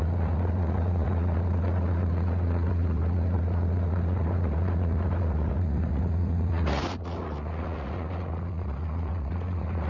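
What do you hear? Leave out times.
VW Super Beetle's air-cooled flat-four engine running steadily under way, heard from inside the cabin along with road and wind noise.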